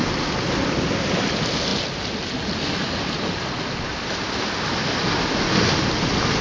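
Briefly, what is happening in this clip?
Sea waves washing against shoreline rocks.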